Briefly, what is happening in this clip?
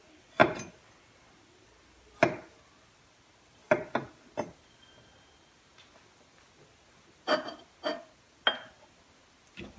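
Kitchen knife cutting cherry tomatoes on a wooden cutting board: about a dozen sharp, irregular taps of the blade striking the board, some in quick pairs and short runs, with quiet between.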